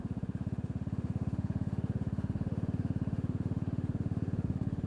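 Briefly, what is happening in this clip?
Vehicle engine running steadily at speed, heard from the moving vehicle as a loud, low drone.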